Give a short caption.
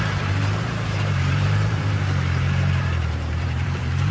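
Land Rover Defender pickup's engine running under load as it crawls over rocks.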